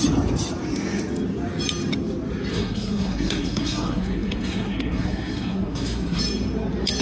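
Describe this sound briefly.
Hoof trimming on a pony's overgrown hoof: sharp clicks and scraping from hoof nippers and a hoof knife.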